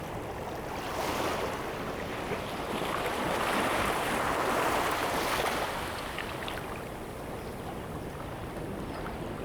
Small fishing port, Birdsong, Sound of the waves
Zoom H2n MS +XY
Taitung County, Taiwan, 8 September